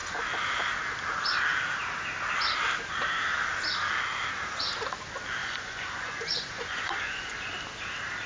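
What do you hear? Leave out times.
A flock of free-range hens clucking and calling as they forage.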